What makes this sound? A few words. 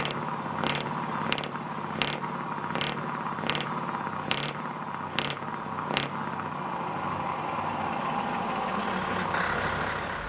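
truck engine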